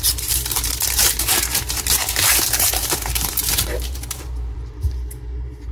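Foil wrapper of a Topps Series 1 baseball card pack being torn open and crinkled for nearly five seconds, then quieter handling of the cards with a few light ticks.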